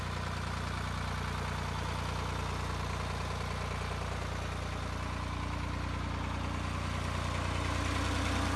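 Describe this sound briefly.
Lamborghini 5CTL crawler tractor's engine idling steadily.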